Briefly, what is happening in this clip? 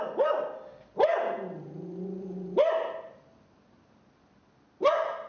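Cocker spaniel barking: seven short, sharp barks in uneven groups, three quick ones.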